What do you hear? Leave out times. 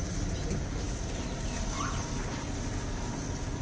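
Open gas burner under a pot of boiling chai, burning with a steady low rush, with a few clinks of a steel ladle against the pot as the tea is stirred.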